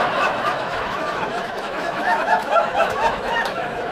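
Audience laughing and chuckling, many voices at once, with a brief louder swell a little under three seconds in.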